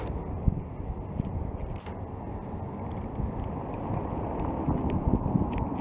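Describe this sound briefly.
Steady low rumble of nearby road traffic, with a few light knocks scattered through it.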